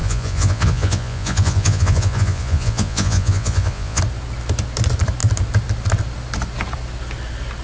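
Typing on a computer keyboard: a fast, irregular run of key clicks that thins out near the end, over a low steady hum.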